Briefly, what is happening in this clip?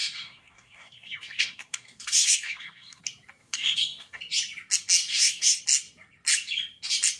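A male budgerigar warbling to its reflection in a mirror: a nonstop stream of chatter laced with quick squawks and sharp clicks, with only brief lulls.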